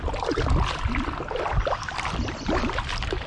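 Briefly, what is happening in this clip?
Kayak paddle dipping and splashing in the water in uneven strokes as the kayak moves along, over a low rumble.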